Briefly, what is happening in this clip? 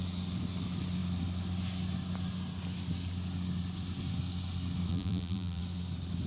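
Kubota DC-70 combine harvester running steadily as it cuts rice: a continuous diesel engine and threshing-machinery hum with a low, even drone.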